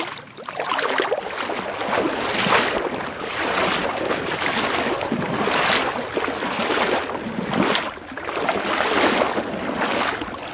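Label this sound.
water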